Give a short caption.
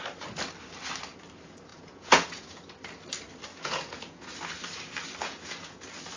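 Clear plastic binder sleeves and pouched slogans being handled and turned.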